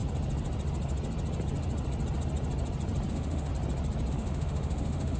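Light tour helicopter in flight, heard from inside the cabin: a loud, steady drone of engine and rotor with a strong low hum.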